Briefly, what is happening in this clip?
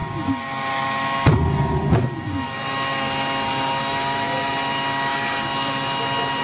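Homemade jet engine mounted on a bicycle running with a steady high whine, punctuated by three loud whooshing bursts as it belches flame from the exhaust pipe.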